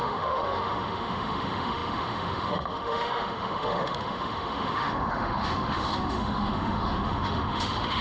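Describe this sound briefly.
Steady, loud mechanical noise of running machinery.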